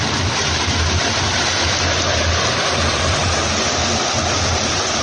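Small stream cascading over mossy boulders into a rocky pool, a steady rush of running water.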